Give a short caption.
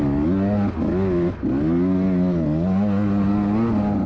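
Small-bore two-stroke enduro motorcycle engine revving hard while being raced, its pitch climbing and falling again and again with throttle and gear changes, with a few brief drops where the throttle is chopped.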